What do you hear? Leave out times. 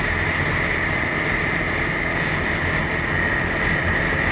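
ATV engine running steadily at cruising speed on pavement, heard from a camera mounted on the quad, mixed with wind rushing over the microphone.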